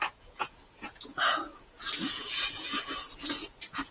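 Close-miked eating sounds: a few short wet smacks and chopstick clicks of chewing spicy braised chicken, and about two seconds in a hiss of sucked-in air lasting about a second, then another sharp click.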